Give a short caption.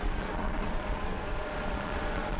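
Running noise of a JR 185 series electric train at speed, heard from inside the passenger car: a steady rumble of wheels on track with a constant hum of motors and gears.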